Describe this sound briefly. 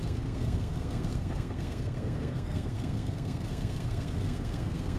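Noise inside a moving car driving in rain: a steady low rumble from the road and engine, with rain hitting the windshield.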